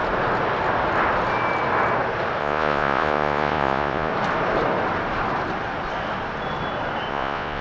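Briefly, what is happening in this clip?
Airbus A350 twin-engine jet airliner at takeoff power, a loud steady jet engine rush as it rolls, lifts off and climbs.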